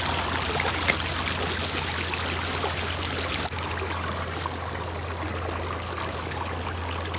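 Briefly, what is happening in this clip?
Steady running, trickling water over a steady low hum.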